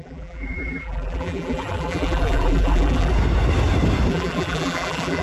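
N-class diesel-electric locomotive N471 hauling a passenger train past. The engine and wheel rumble build to a heavy low peak about two and a half to four seconds in as the locomotive goes by close, then settle into the steady rolling of the carriages.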